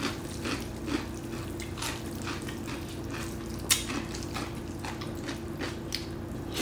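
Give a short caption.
Stainless-steel chopsticks clicking and tapping against ceramic bowls and dishes now and then during a meal, a few sharper clinks among them, over a steady low hum.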